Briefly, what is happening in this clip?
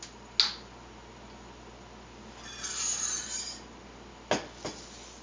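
Metal spoon clinking against a stainless steel percolator basket and bowl while ground roasted acorns are spooned in.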